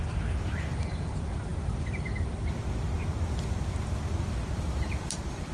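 A single sharp metallic click near the end as the scissors of a Leatherman Wave Plus multitool are unfolded into place, over a steady low background rumble with a few faint bird chirps.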